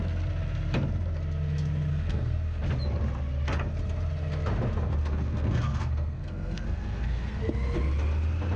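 Garbage truck's engine running steadily, with several sharp knocks and clunks and a whine that rises over a few seconds, then falls near the end.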